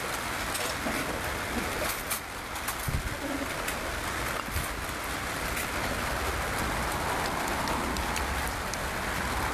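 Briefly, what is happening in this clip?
A steady hiss with scattered small clicks from a man eating with his fingers: chewing and lip smacks.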